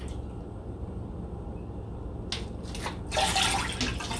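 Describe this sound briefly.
Water poured from a plastic water bottle into a plastic measuring cup.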